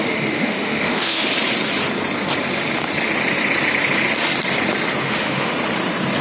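Water rushing and churning around an off-road jeep submerged to its roof as it moves slowly through a flooded ditch: a steady hiss of water with a few brief louder splashes, the biggest about half a second in.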